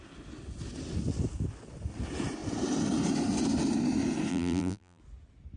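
A snowboard sliding and carving on packed snow, its edge scraping with a rushing hiss that grows louder as the board passes close. It cuts off suddenly about four and a half seconds in.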